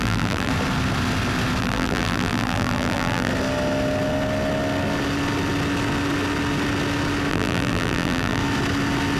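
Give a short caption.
A vehicle running steadily: a constant low engine or road drone over an even rushing noise.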